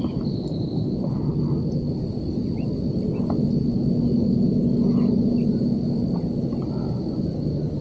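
A steady high-pitched insect trill held without a break, over low rumbling background noise, with a few faint, short bird chirps.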